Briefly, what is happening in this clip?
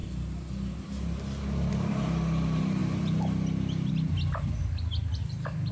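Ayam kampung chicks giving short, high peeping chirps while they and the hen peck rice off concrete, with scattered sharp pecking ticks.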